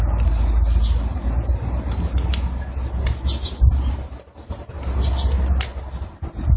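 Wood and paper fire burning in a small metal rocket stove, giving occasional sharp crackles over a steady low rumble that dips a few times.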